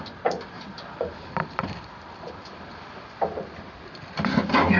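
Scattered knocks and scrapes of someone climbing down a wooden ladder, with boots and gear bumping the rungs. A louder flurry of knocks and rustling comes about four and a half seconds in.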